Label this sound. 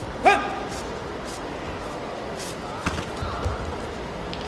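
footsteps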